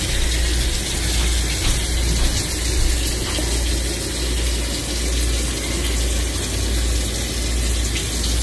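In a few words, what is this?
hiss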